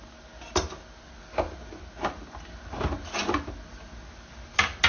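3D-printed PLA crate panels knocking and clicking as the box is handled and set down over the engine onto its base: a series of light plastic knocks, the last two close together near the end.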